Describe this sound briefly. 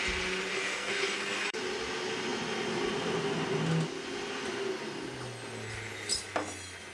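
Electric blender running at full speed, grinding roasted peanuts, coconut, green chillies and herbs into a thick green chutney.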